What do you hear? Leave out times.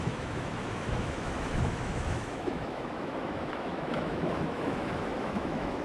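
Rushing river rapids splashing around a kayak as it runs through whitewater, with wind buffeting the microphone.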